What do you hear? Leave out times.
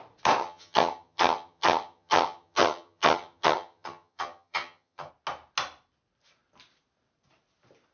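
Hammer blows on wood during assembly of a hand-powered band saw.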